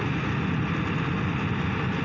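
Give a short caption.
Excavator diesel engine running steadily under load as its arm works.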